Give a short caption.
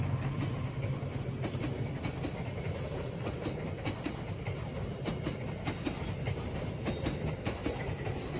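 Diesel-electric locomotive of a passenger train passing close by.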